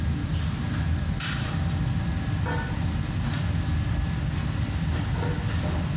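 Busy commercial kitchen: a steady low machine rumble with a few sharp clinks and clatters of metal pans, bowls and trays being handled, the loudest about one and a half seconds in and another near the end.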